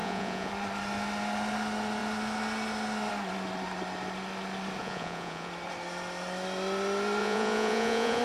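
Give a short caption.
Onboard sound of a 2017 BMW S1000R's inline-four engine through an Akrapovic slip-on exhaust at track speed, over a steady rush of wind.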